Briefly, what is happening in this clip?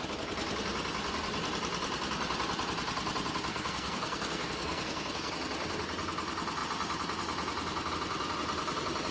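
Engine of a concrete mixer lift machine running steadily during a test run.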